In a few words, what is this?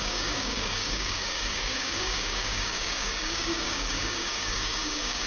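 hiss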